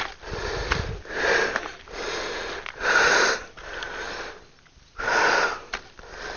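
A person breathing heavily close to the microphone, a loud breath about every two seconds, with a few light clicks in between.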